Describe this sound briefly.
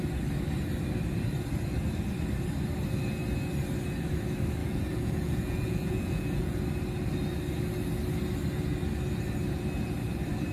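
Steady, unbroken drone of a running engine, with a low rumble and a constant hum.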